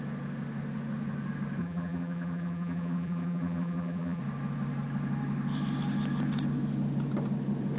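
1999 Ford F250 Super Duty's 5.4 Triton V8 idling steadily, with a short hiss about six seconds in and a couple of faint clicks near the end.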